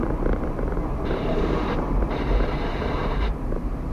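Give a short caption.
Car engine and road rumble heard inside the cabin while driving in town traffic.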